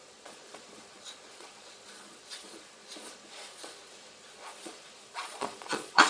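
A baby kicking and flailing on a padded changing mat: soft rustling and scuffing of arms and legs against the mat, with a few sharper knocks near the end, the last the loudest.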